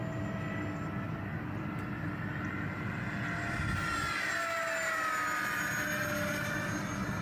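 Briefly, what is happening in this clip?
Electric ducted fans of an RC model Airbus A320 whining in flight.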